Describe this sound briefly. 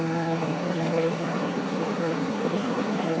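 Microwave oven running with a steady low hum while it heats.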